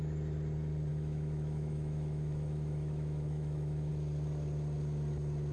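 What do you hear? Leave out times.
Caterpillar diesel engine of a loaded Peterbilt log truck running steadily under way, heard from inside the cab.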